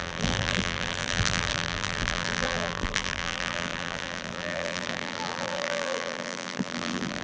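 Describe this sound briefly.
Ice hockey game sound in an indoor rink: spectators talking and calling out, over a steady noisy bed with scattered sharp clacks of sticks and puck.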